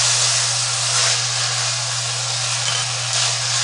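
Yakisoba noodles with offal and cabbage sizzling steadily in a hot frying pan as they are stir-fried, over a steady low hum.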